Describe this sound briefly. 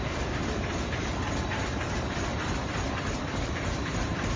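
Artificial grass turf-making machinery running in a factory hall: a loud, steady mechanical din with a rapid, even clatter.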